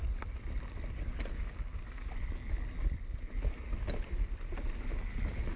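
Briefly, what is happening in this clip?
Pivot Switchblade enduro mountain bike ridden fast down a dirt singletrack: tyre rumble over the ground with frequent clicks and rattles from the bike, under heavy wind buffeting on the camera's microphone.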